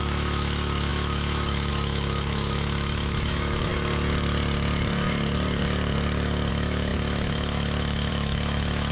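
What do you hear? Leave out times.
Gas-powered two-man earth auger running steadily as it bores a footing hole in the soil.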